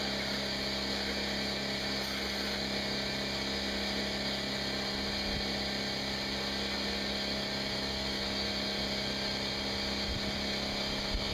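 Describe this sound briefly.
A motor runs steadily at one constant pitch, with a few small knocks over it. It is a power tool or air compressor running during the cutting off of the cab's top.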